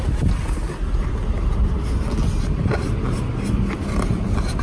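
A vehicle engine running with a steady low rumble, with a knock about half a second in and light handling noise as a car seat's harness strap is fed through a slot in its plastic shell.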